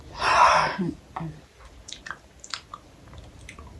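Eating ice cream off a metal spoon: a short breathy rush about half a second in, then small mouth clicks and lip smacks.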